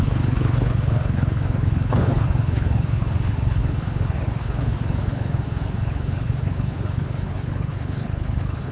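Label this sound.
vehicle engine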